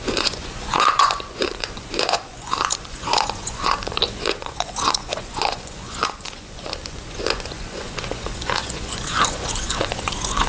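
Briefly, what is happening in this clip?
Close-miked biting and chewing of hard, chalk-like white sticks.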